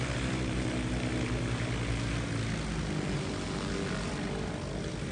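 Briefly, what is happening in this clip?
Cessna 195's radial engine running loud as it rolls past.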